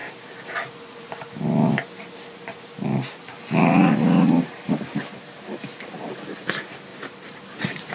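Pembroke Welsh corgi growling in play while biting and tugging at a large plush orca toy: two short growls, then a longer one lasting about a second near the middle.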